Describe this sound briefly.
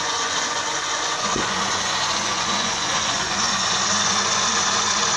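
Sunsun JP-024F internal aquarium filter running underwater, with steady rushing and churning water and a low hum.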